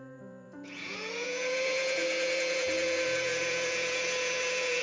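Electric mixer grinder with a stainless steel jar starting up about a second in, its motor whine rising quickly to full speed and then running steadily, blending a thin egg-and-milk batter.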